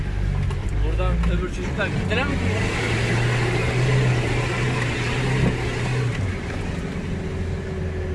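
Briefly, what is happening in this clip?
Toyota Land Cruiser engine running under load, heard from inside the cab.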